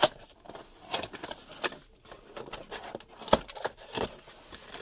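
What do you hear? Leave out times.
A cardboard box being opened and unpacked by hand: tearing, cardboard flaps and foam packing rustling and scraping, with irregular sharp taps and crinkles.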